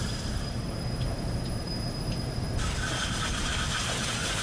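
Pressurised water spraying onto the dirty cross-flow blower wheel of a Mitsubishi ductless mini split, washing the built-up dirt out of it. It is a steady rushing spray that turns brighter and hissier about three seconds in, as the jet moves to another part of the wheel.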